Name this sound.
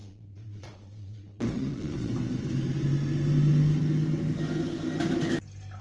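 water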